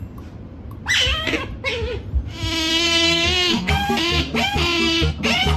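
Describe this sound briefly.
Asian small-clawed otter squealing.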